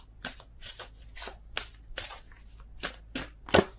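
Tarot deck being shuffled by hand: a quiet, irregular run of short card slaps and flicks, about three a second.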